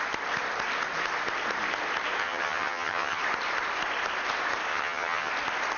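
A roomful of dinner guests applauding: many hands clapping in a steady, sustained round.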